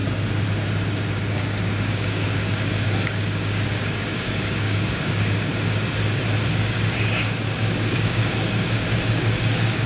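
Steady airliner cabin noise on the ground before take-off: the jet engines at idle and the cabin air system, a constant low hum under an even hiss, with a short brief hiss about seven and a half seconds in.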